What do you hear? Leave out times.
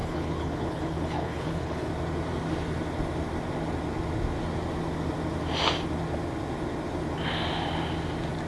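A vehicle engine idling: a steady low hum that holds level throughout.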